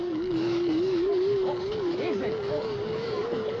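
Motorized barber chair whining as it lifts, a wavering tone that climbs slowly in pitch: the lift has been switched on by mistake and keeps raising the chair.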